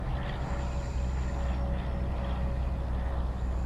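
Outdoor ambience: a steady low rumble with a faint, high-pitched insect buzz that fades in and out.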